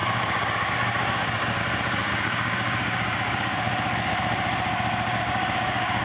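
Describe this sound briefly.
Ducati 1199 Panigale's Superquadro V-twin idling steadily through its stock Japanese-market exhaust, the engine not yet warm.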